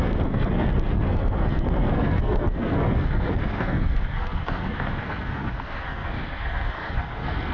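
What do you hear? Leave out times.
Wind buffeting a GoPro's microphone as a mountain bike rides fast down a dirt singletrack, with scattered knocks and rattles from the bike and tyres over bumps.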